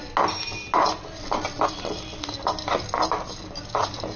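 A metal spoon scraping and stirring cumin seeds and black peppercorns in a dry metal kadai as they roast. Short, irregular scrapes come about two a second.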